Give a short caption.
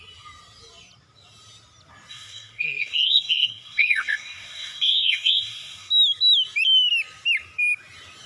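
Oriental magpie-robin (kacer) singing.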